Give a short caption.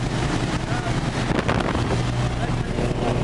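Single-engine light aircraft's piston engine and propeller droning steadily inside the cabin during the climb.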